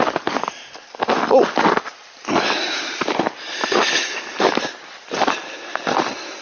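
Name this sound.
footsteps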